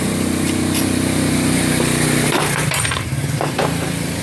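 About five sharp metallic clinks close together about halfway through, as the metal soleplate and thermostat assembly of a disassembled clothes iron is handled on a wooden bench, over a steady low hum.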